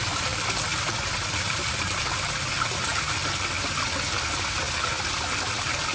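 Water pouring steadily out of a culvert mouth and splashing into the shallow pool below.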